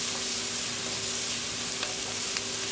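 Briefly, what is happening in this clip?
Lamb and vegetables sizzling in a hot saucepan as they are stirred to coat them in tomato purée: a steady hiss with a few faint spoon ticks, over a steady hum.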